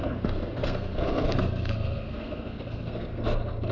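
Motor vehicle engine running at a low, steady speed: a low hum with a few faint clicks.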